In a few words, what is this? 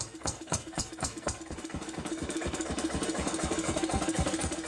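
stationary engine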